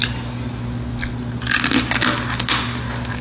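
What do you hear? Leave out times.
Teeth biting crispy corn dog batter off a wooden stick.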